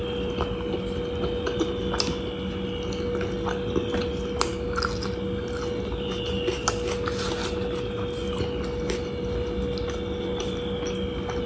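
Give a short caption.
Close-up eating sounds: soft, scattered mouth clicks and smacks of someone chewing chapathi and curry, over a faint steady electrical hum.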